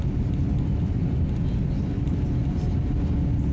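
Cabin noise of a Boeing 787 rolling along the runway: a steady, loud, low rumble from the jet engines and the wheels on the runway.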